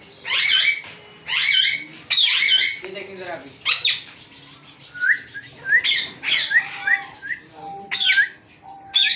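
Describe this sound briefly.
Caged parrots squawking: shrill, high calls repeated rapidly in several bursts.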